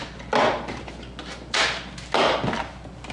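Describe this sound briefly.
Scissors snipping open trading-card packs.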